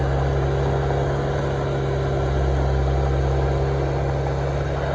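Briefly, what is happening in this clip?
Bobcat S300 skid steer loader's turbo diesel engine running steadily while the machine works its bucket and drives over gravel, with two brief swells in the engine sound.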